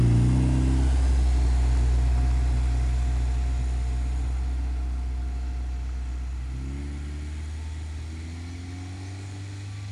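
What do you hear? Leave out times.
Engine of a half-track snow rail, a tube-frame buggy on rear tracks, running under load as it pulls away through deep snow.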